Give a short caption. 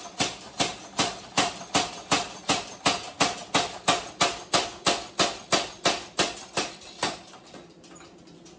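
Blacksmith forging a red-hot railway spike: a few separate hammer blows on the anvil.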